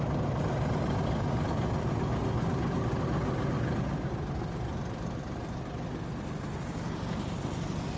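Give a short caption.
The diesel engine of a Mitsubishi Fuso Super Great heavy truck idling steadily.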